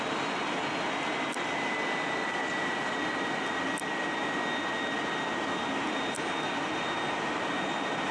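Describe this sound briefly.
Jet engines of a taxiing Airbus A330-200 at low thrust: a steady rush with a faint whine that slowly falls in pitch. A few sharp clicks stand out briefly over it.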